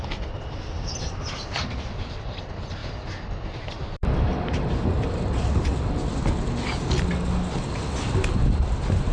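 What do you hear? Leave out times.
Rustling and bumping of clothing against a body-worn camera's microphone during a climb, over an uneven low rumble with scattered knocks.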